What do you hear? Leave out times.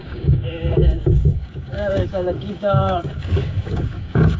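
Small fishing boat riding on the water at sea, with a steady low rumble and water sounds.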